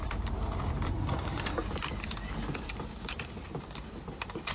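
Small screwdriver driving a screw into the plastic case of a Concept2 PM3 rowing-machine monitor: faint, scattered clicks and ticks, the sharpest about two seconds in.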